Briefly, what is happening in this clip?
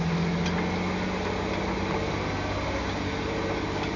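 An off-road vehicle's engine running at low speed as the vehicle crawls over a rough dirt trail.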